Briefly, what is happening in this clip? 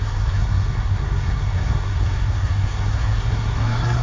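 A BMW F750GS motorcycle's parallel-twin engine running at town speed under the rider, with a haze of wind noise.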